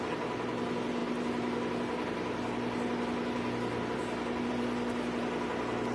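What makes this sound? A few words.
machine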